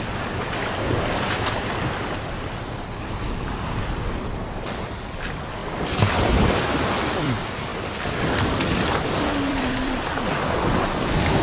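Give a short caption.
Water splashing as a hooked snook thrashes in the shallows and is grabbed by hand, over wind rushing on the microphone and small waves lapping at the shore.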